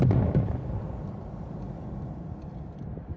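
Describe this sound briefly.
Aerial fireworks bursting.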